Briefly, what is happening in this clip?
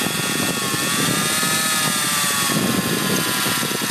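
Electric drill boring into concrete with a masonry bit.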